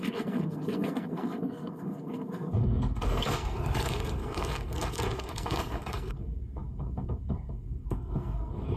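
Close handling noises: soft rustling, then one sharp knock a little under three and a half seconds in as the phone is moved, followed by small scattered clicks of metal earrings being handled.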